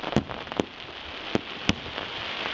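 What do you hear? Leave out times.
Aerial fireworks display: a dense, continuous crackle like heavy rain, punctuated by many sharp bangs of bursting shells and low booms.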